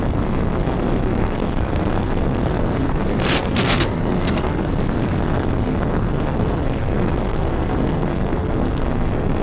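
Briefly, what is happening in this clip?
Loud, steady rushing hiss on the audio of the RC airplane's analog FPV video downlink, recorded in flight, broken by a handful of sharp clicks, two of them close together.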